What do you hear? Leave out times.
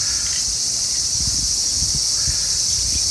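Insect chorus buzzing steadily: a continuous high-pitched drone with a low rumble underneath and a few faint clicks.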